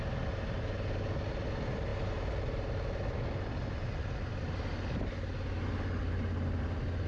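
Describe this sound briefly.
Honda Africa Twin parallel-twin motorcycle running on the road, a steady engine and road rumble.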